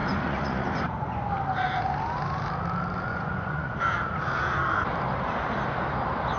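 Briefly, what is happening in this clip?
Crows cawing in short calls, with a distant siren wailing in long, slow sweeps that rise and fall in pitch several times, over a steady low rumble.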